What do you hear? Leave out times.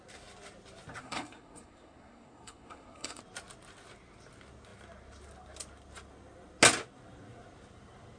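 Handling noise of a plastic mailer bag and cardboard packaging being opened.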